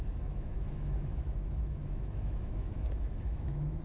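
Steady low rumble of engine and tyre noise inside the cab of a Jeep Cherokee XJ driving on a slushy, snow-covered highway.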